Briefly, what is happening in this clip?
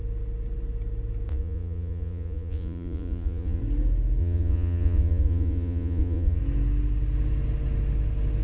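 MAZ-203 city bus heard from inside the cabin, its engine idling at a stop.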